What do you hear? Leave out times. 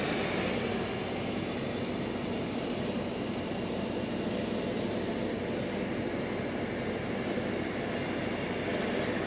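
An engine running steadily with an even rushing noise and a faint low hum, no changes in pitch or level.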